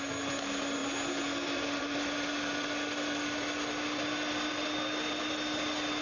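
Electric hand mixer running at a steady speed, its beaters whisking egg whites for meringue, with a steady motor hum that does not change.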